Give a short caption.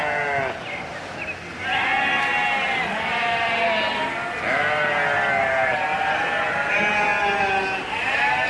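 A pen full of goats and sheep bleating, long wavering calls from several animals overlapping one after another.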